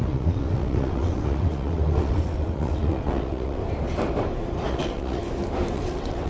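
London Underground train running, heard from inside the carriage: a steady low rumble with sharp clicks and rattles from the wheels and carriage, coming more often in the second half. A faint steady whine comes in near the end.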